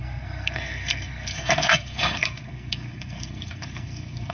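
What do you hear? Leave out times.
Water sloshing and splashing in an earthenware jar as a bare hand grabs at a thrashing walking catfish, with a few sharp splashes and knocks.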